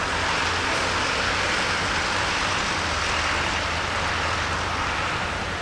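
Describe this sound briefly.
Jet engines of an Airbus A330 airliner at takeoff power, a broad roar over a deep rumble.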